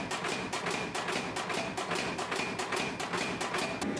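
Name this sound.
power hammer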